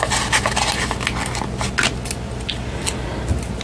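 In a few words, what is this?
paper stickers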